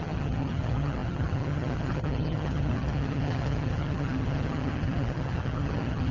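Wind buffeting the microphone over a steady low rumble, with a faint hum that comes and goes.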